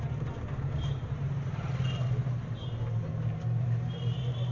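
Steady low rumble of a motor vehicle on the move, heard from inside an open-sided rickshaw-type passenger vehicle, with a few brief high beeps.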